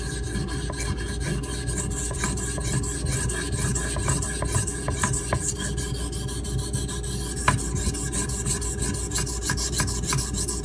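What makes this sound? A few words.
knife sharpening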